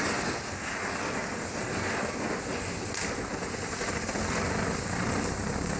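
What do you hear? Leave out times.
Firework fountains spraying sparks with a steady hiss, set off along a burning chain of matchsticks.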